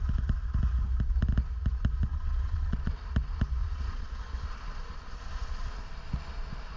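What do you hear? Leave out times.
Wind buffeting the microphone of a camera carried by a skier moving fast downhill, with skis scraping and chattering over the snow.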